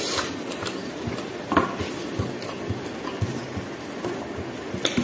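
Close-up eating sounds: chewing and mouth clicks, and fingers gathering rice on a plastic plate, with a sharp click about one and a half seconds in and two more near the end.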